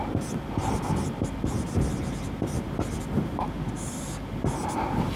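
Marker pen writing on a whiteboard: faint scattered ticks and short scratchy strokes as symbols are drawn.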